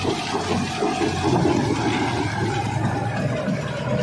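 John Deere 5210 tractor working in deep paddy-field mud: its tyres and rotavator churn wet mud in a steady, noisy rush, with the engine running underneath.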